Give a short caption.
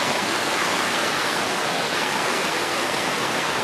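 Swollen North Saskatchewan River in flood, fast brown water rushing steadily as an even, unbroken noise.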